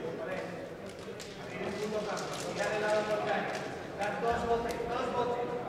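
Several voices talking and calling out in a reverberant sports hall, louder in two stretches in the middle and latter part, with scattered sharp taps and clicks.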